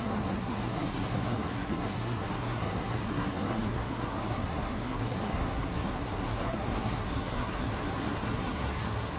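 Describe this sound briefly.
Steady low mechanical hum and rumble.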